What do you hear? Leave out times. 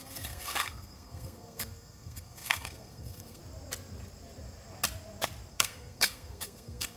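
A long-handled hoe chopping into dry, lumpy soil: sharp, irregular strikes, now and then several in quick succession, with a few longer scrapes as soil is dragged.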